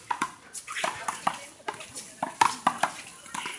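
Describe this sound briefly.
A rapid, uneven run of sharp smacks and knocks from a handball rally: a small rubber handball slapped by hand against the wall and bouncing off the court, mixed with players' quick footsteps.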